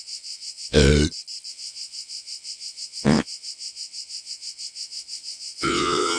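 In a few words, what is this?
burp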